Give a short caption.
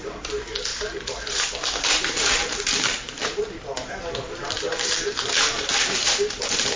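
Foil trading-card packs crinkling and being torn open by hand, with cards handled between them.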